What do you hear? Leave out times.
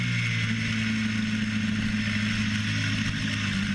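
Suzuki SV650 V-twin racing motorcycle engine under hard acceleration, its pitch climbing and dropping back at each gear change.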